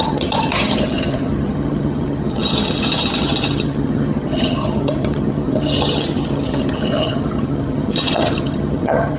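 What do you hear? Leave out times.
Ice cubes rattling and clinking in a glass mason jar as it is tipped and shaken, in several short bursts.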